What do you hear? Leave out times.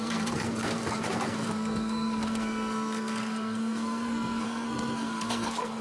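A John Deere rail-mounted material handler working a wooden railroad tie pile: its engine and hydraulics run with a steady drone, broken by repeated clunks and knocks as the grapple handles and drops ties.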